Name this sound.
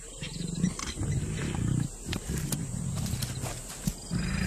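lion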